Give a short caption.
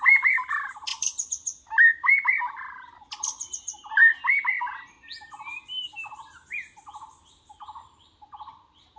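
White-rumped shamas singing.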